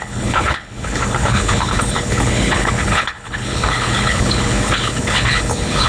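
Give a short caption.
Hands twisting and screwing the fan cap of an H4 LED headlight bulb into place on the back of a headlight housing.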